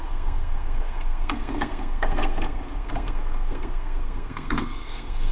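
Metal clicks of a chuck key working a four-jaw lathe scroll chuck, then near the end a Bosch cordless drill-driver whirs for about a second, its pitch shifting, as it drives a screw through a faceplate into a sapele blank.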